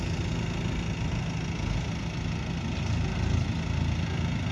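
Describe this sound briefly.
Diesel engine of a JCB backhoe loader running steadily at an even pitch.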